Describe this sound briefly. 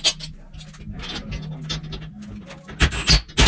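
Cordless driver running screws in bursts to fasten a barn door's metal track to a wooden backer board.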